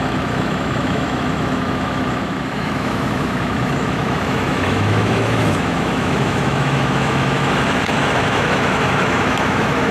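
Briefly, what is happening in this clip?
Street traffic.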